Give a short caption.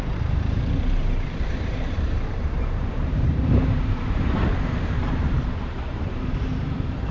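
Wind rumbling on the microphone of a camera moving along a street.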